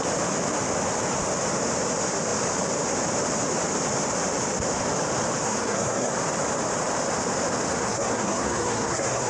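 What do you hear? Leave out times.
Shallow rocky mountain stream rushing and splashing over stones, a steady noise of flowing water.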